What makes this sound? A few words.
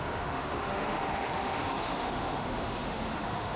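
traffic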